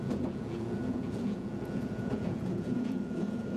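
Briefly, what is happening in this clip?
Onboard running sound of a Chikuho Electric Railway tram: a steady low rumble with occasional light clicks of the wheels on the rails.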